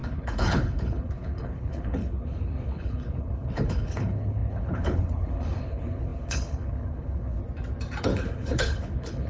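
Scattered clicks and knocks of the smart deadbolt's metal and plastic parts being handled and pressed into place against the door while lining them up, with one sharp click about six and a half seconds in and two more a couple of seconds later.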